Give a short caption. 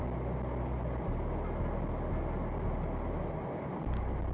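Skoda Octavia RS's 2.0 TDI diesel engine pulling steadily at about 4,000 rpm in sixth gear near top speed, about 248 km/h. Heavy wind and road noise fill the cabin over a steady low engine drone.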